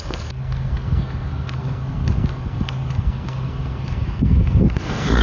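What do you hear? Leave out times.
Rushing water.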